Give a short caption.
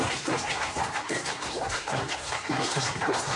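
Water sloshing and splashing in a small basin around a cat being bathed, a quick irregular patter of small splashes.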